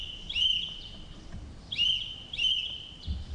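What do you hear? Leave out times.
Pea whistle blown in Morse code: many short and longer trilling blasts in groups with brief pauses between, spelling out a message letter by letter.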